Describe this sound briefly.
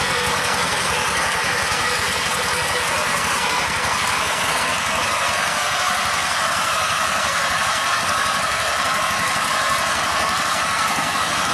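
Single-cylinder diesel engine of a two-wheel hand tractor (walking tractor) running steadily under load as it ploughs through a flooded rice paddy.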